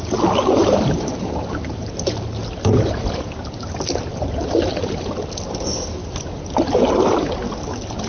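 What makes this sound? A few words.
canoe paddle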